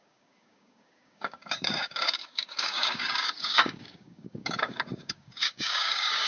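Small clay plain roof tiles scraping against the neighbouring tiles and a steel flat pry bar as one is slid out of the roof and a tile is slid back into the gap. The scraping starts about a second in and comes in two long spells with a short break between them.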